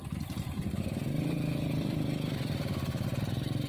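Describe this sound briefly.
Several motorcycle engines idling together, their pitch rising and falling now and then as throttles are blipped.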